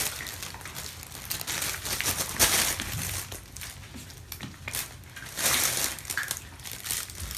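Fabric pop-up play tunnel rustling and crinkling in irregular bursts as Maltese puppies tug at it and scramble over it, loudest about two and a half and five and a half seconds in.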